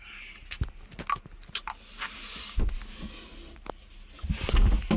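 Close handling noise of a phone being moved and rubbed around: scattered clicks and short rustles, with a louder muffled thump and rubbing about five seconds in.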